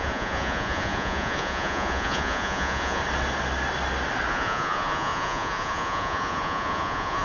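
Diesel train running steadily, with a whine that falls in pitch about four and a half seconds in and then holds level; a low hum underneath stops around the same time. A sharp click comes near the end.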